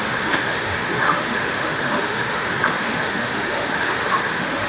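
Waterfall rushing steadily, with one sharp knock about three seconds in and a few faint high chirps soon after.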